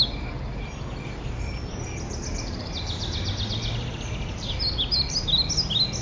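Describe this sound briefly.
Songbirds calling from bare treetops.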